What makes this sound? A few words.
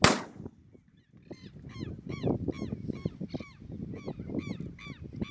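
shotgun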